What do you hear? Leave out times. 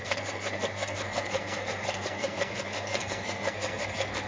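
Electric-motor-driven chaff cutter (toka machine) running steadily while chopping green fodder: a constant motor hum under a rapid, even clatter from the flywheel's cutting blades.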